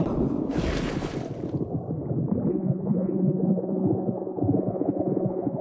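Sound-designed logo intro: two whooshes in the first two seconds over a low, rumbling underwater bubbling that fades out at the end.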